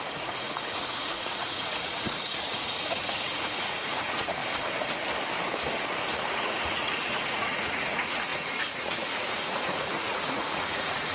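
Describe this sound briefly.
Steel spring-tooth harrow and the forecart's steel wheels dragging over loose crusher-run gravel: a steady rattling crunch full of small clicks, smoothing the freshly spread stone.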